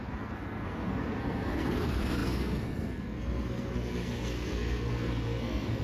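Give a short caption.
City street traffic.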